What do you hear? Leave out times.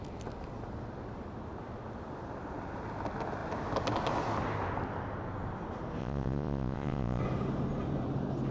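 City street traffic heard from a moving e-scooter.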